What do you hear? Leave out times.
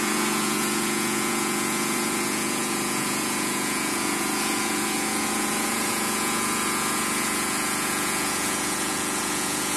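High-pressure washer pump of an underbody car-wash system running steadily, its zero-degree rotating and oscillating nozzles spraying jets of water with a continuous hiss over a steady machine hum.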